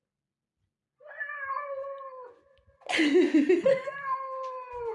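Recorded cat meows played through a Yandex smart speaker by its Alice assistant. A long drawn-out meow comes first, then about three seconds in a louder, harsher wavering yowl, then another long meow.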